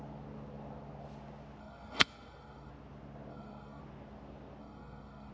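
Golf club striking the ball on a chip shot of about fifty yards: one sharp click about two seconds in, over a steady low background hum.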